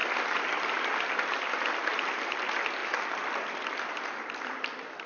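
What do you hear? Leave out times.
A seated audience applauding.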